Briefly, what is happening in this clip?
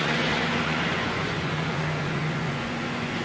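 Steady indoor background noise: a low hum under an even hiss.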